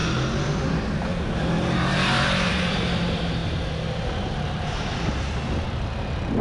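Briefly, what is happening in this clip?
City street traffic heard from a moving bicycle, under a steady low rumble of wind on the microphone.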